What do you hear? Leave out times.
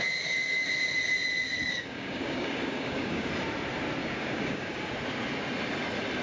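Suburban electric multiple unit passing close by at speed.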